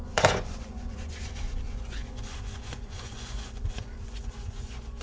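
A sharp click about half a second in, then hands rubbing and handling the opened laptop's chassis.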